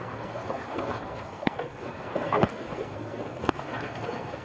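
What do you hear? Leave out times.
Sea water washing against a rocky shore, a steady hiss with wind on the microphone, broken by a few light knocks and clicks.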